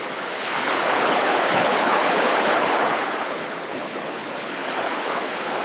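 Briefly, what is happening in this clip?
Small sea waves breaking on a pebble beach.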